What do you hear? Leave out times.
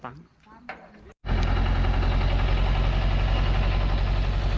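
Thaco truck's diesel engine running steadily under load as it hauls an overloaded stack of acacia logs over rough ground.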